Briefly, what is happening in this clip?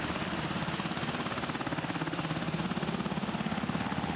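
UH-60J Black Hawk rescue helicopter's rotor and engines running steadily in flight.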